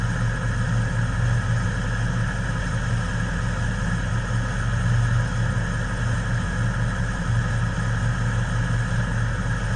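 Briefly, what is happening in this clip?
Single-engine turbine helicopter running on the ground with its rotor turning at idle: a steady low hum under a constant turbine whine.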